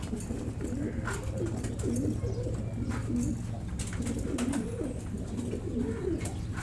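Several racing pigeons cooing, their low wavering coos repeating and overlapping, with a few sharp clicks scattered among them.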